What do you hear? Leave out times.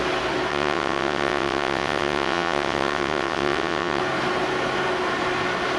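Fire engine's motor running its water pump at steady revs: an even drone with a held tone, unchanging throughout.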